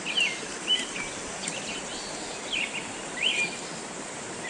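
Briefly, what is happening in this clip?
River water flowing steadily with birds chirping over it in short, repeated calls.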